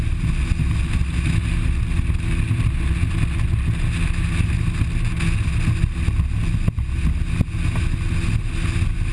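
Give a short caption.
A motorboat running steadily underway, its engine drone mixed with wind rushing over the microphone.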